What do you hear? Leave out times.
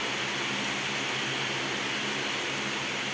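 Steady mechanical hum with a broad, even hiss, unchanging throughout.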